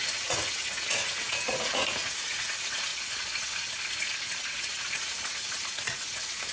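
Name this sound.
boiling soup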